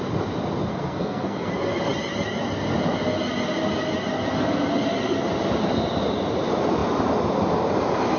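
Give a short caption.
Abellio Greater Anglia Class 360 electric multiple unit moving off along the platform, its wheels rumbling and rattling on the track. Its traction motors whine, climbing in pitch as it picks up speed.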